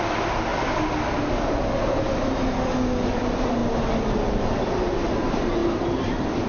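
Hamburg U-Bahn metro train pulling into an underground station and braking, its electric motor whine falling in pitch as it slows, over the steady rumble of wheels on rails.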